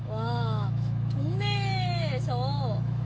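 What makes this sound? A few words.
car engine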